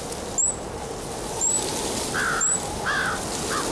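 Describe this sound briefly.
Wild birds calling over a steady background hush.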